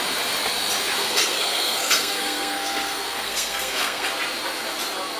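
Steady rushing hiss of a ship's ventilation and air-conditioning below deck, with a few light clicks and knocks, the loudest about one and two seconds in.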